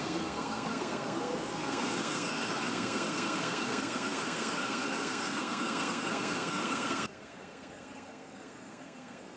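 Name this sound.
jet aircraft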